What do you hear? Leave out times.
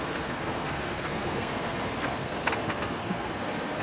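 Steady noise of a game-drive vehicle driving along a sandy dirt track, engine and tyres, with wind on the microphone.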